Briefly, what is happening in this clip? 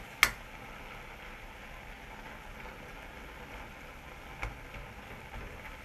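Metal spoon stirring and scraping bokful (sesbania flowers) in a metal kadai, with a few sharp clinks against the pan.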